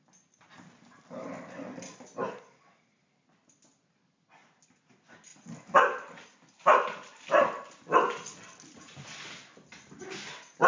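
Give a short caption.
Dogs playing.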